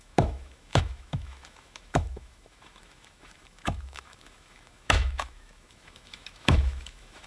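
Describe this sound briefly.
Axe chopping into a piece of dead, dry cedar held upright on a log, splitting off pieces: about a dozen sharp strikes at uneven intervals.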